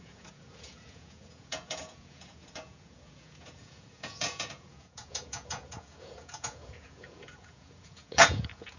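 Small metal clicks and taps of spacers and screws being handled and tightened into the steel floor panel of an amplifier case, with a quick run of light ticks in the middle and one louder knock near the end.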